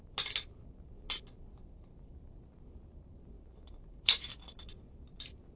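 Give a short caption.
Knife blade striking the cap and neck of a capped glass beer bottle, in an attempt to knock the cap off: a handful of sharp, irregular metal-on-glass clinks.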